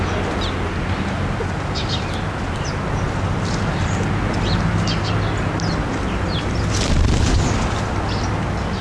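A sudden loud whirr of wings about three-quarters of the way in as California quail flush off the ground, lasting about half a second. Scattered short high bird chirps run throughout over a steady low hum.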